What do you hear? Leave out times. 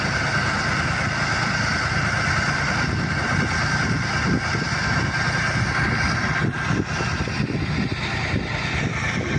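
Ford tractor engine running steadily as it drives a rear-mounted capstan winch hauling in a beach seine net's rope, with a steady high whine over the low rumble.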